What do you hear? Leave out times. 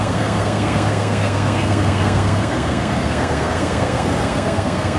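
A train rumbles past with steady tones over the rush of a river in spring flood.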